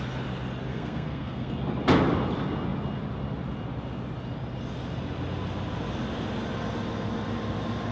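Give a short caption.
Heavy cargo-handling machinery at a container dock.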